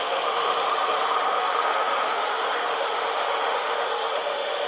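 Three-rail model train running along the layout: a steady whirring rumble of its motor and metal wheels on the track.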